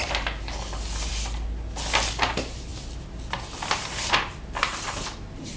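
A large diamond-painting canvas with its plastic cover film rustling and crinkling as it is lifted and pulled back by hand: a soft continuous rustle at first, then a series of short crinkles.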